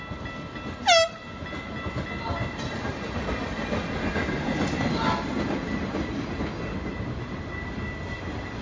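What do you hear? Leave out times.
A work train passing close by.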